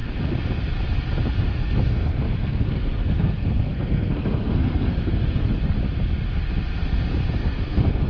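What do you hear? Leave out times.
Steady low rumble of a car sitting stationary at idle, with other vehicles passing through the intersection ahead from time to time.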